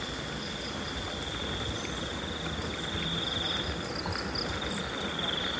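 Insect trilling, a steady high-pitched pulsing trill from the forest, which breaks off briefly about four seconds in and then resumes.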